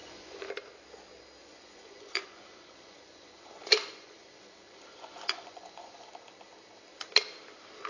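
A handful of scattered light clinks and taps of a metal cocktail shaker against wine glasses and the bar counter as a cocktail is strained into two glasses. The loudest clink comes about four seconds in.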